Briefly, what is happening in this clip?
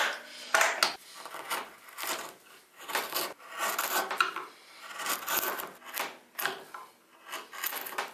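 Hand carving gouge paring into a wooden board, a long run of short, uneven scraping cuts as shavings curl off, hollowing out a bowl.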